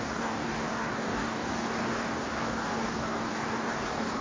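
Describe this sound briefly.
Electric motor and pusher propeller of an RC flying-wing plane running at steady cruise throttle, a constant drone heard close up from on board with heavy wind rush over the microphone.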